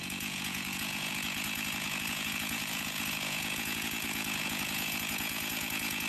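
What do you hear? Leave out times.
Stihl chainsaw cutting into a large dead hemlock trunk at full throttle, its engine pitch wavering under load.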